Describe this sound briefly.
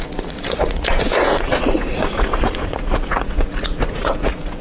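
Close-up mouth sounds of eating whole raw marinated shrimp: crunchy biting into the shells and wet chewing. Small crackles run throughout.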